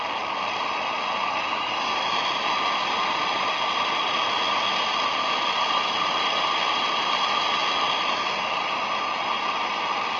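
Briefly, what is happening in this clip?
Handheld gas torch burning with a steady, loud hiss as its flame heats a copper pipe joint for soft soldering.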